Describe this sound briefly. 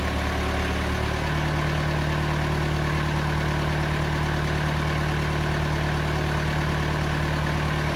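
TimberKing 2000 band sawmill's engine running steadily, its blade set to start a resaw cut through an ash cant.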